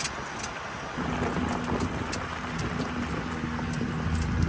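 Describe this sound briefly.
Toyota Land Cruiser HZJ75's 4.2-litre six-cylinder diesel driving along a gravel mountain track, engine and tyre noise mixed with wind on the microphone.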